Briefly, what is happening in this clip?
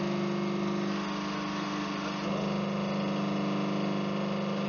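Hydraulic shop press running with its pump motor giving a steady hum and a low drone, while the ram presses a stacked part of a tank's final drive together.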